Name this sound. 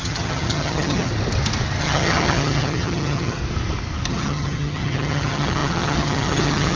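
motorcycle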